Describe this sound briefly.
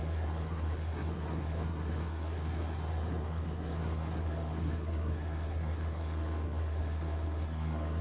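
Engine and propeller of a small single-engine training plane in cruise, a steady deep drone heard inside the cabin.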